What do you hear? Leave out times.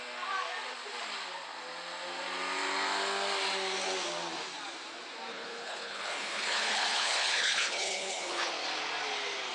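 Rallycross cars' engines revving hard and dropping back with gear changes as they drive the loose-surface track, the pitch climbing and falling several times.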